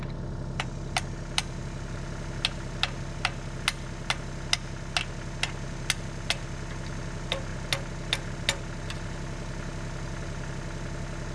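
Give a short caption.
Bobcat 325 mini excavator's diesel engine idling steadily.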